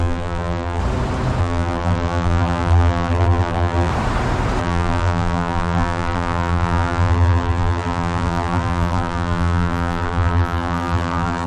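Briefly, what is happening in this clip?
Road traffic on a city street: a steady rumble of vehicles passing and running.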